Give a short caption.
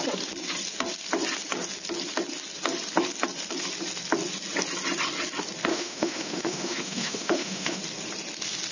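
Mustard seeds crackling and popping in hot oil in a pan, with sharp scattered pops.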